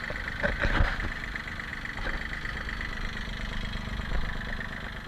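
Small Kubota compact tractor's diesel engine running steadily, with two sharp knocks about half a second in.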